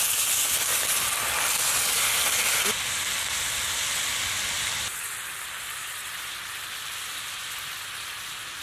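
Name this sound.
frying meat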